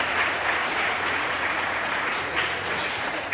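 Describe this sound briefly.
A gym full of schoolchildren applauding.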